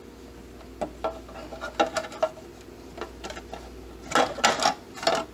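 Hard plastic parts of a Premier Pet water fountain clicking and knocking as its small submersible pump motor is worked loose from the housing, with a louder cluster of clatter near the end.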